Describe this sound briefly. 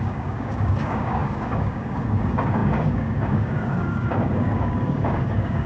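Running noise inside an E353-series electric train's motor car: a steady low rumble of wheels on rail, with scattered clicks over rail joints.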